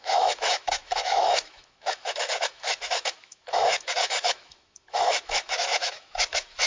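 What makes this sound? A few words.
pencil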